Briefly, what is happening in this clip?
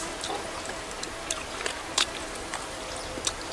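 Eating sounds: irregular sharp smacks and clicks of lips and teeth as cooked chicken feet are sucked and chewed, over a faint steady hum.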